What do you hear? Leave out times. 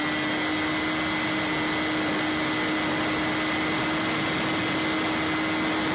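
Bix3 foam FPV plane's electric motor and propeller running in flight, a steady whine over a rush of air noise, picked up by the onboard camera.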